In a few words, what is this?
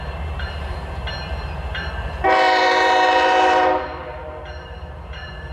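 train horn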